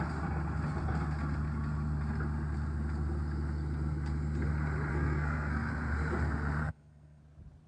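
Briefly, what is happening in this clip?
Hanix H55DR mini excavator's diesel engine running steadily under working revs, with a hiss that swells and fades several times as the hydraulics drive the boom, slew and tracks.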